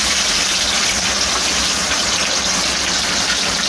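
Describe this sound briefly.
Anchovies frying in hot oil in a wok: a steady, rain-like sizzle.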